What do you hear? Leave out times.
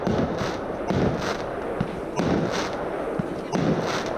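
A 100-shot, 25 mm consumer fireworks cake firing in a long, regular sequence.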